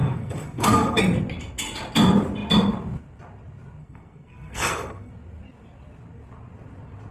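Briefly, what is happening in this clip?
Knocks and footfalls of a person stepping onto a padded gym bench and settling into its leg pads.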